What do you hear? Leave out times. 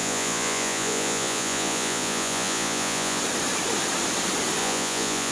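Waterfall pouring over rocks into a shallow pool: a steady, even rush of falling water.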